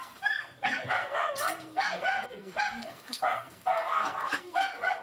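Ducks calling in a continuous run of short calls, about two or three a second.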